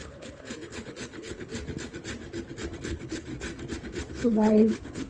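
Carrots being grated on a stainless-steel box grater over a steel bowl: quick, even rasping strokes, several a second.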